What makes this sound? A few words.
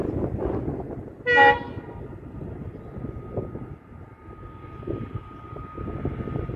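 train horn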